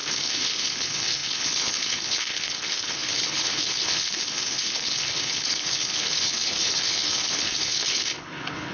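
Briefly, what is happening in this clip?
20-watt MOPA fiber laser marking polycarbonate: a loud, high, even hiss as the pulsed beam burns into the plastic, with a few sharp clicks.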